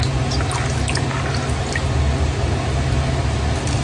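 Small splashes, drips and wet clicks as a hand picks thin raw potato slices out of a bowl of water and works them onto a bamboo skewer, over a steady low hum.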